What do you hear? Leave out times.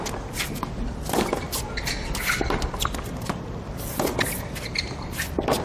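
A tennis ball knocking sharply on a hard court and off racket strings, about eight knocks at irregular intervals.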